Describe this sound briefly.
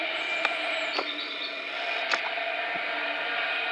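Class 450 Desiro electric multiple unit moving off, a steady electric whine from its traction equipment with a few sharp clicks from the wheels.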